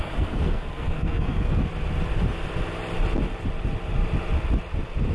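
Heavy wind buffeting on the microphone, with a vehicle engine running steadily underneath.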